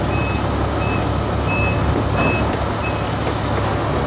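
Truck reversing alarm beeping steadily, about one and a half beeps a second, over the low rumble of truck engines; the beeping stops near the end.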